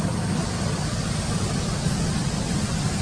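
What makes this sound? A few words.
rumble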